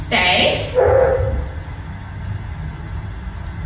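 A dog giving a drawn-out whining bark, twice in quick succession within the first second and a half.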